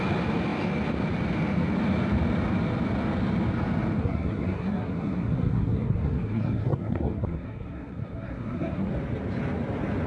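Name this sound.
jet aircraft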